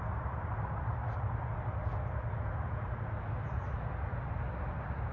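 Steady low rumbling outdoor background noise with no clear single event, and a few faint soft ticks over it.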